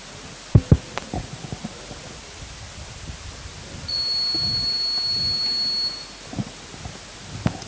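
Two sharp thumps in quick succession about half a second in, typical of a handheld microphone being knocked as it is passed over, over the low hum and murmur of a large hall. Midway a thin, high, steady tone sounds for about two seconds.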